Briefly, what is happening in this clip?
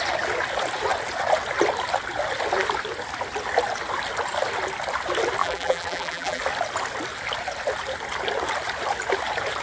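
Shallow river water rippling and babbling steadily over its bed.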